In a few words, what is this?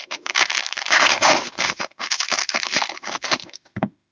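card pack wrapper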